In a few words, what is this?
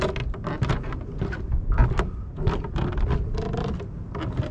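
footsteps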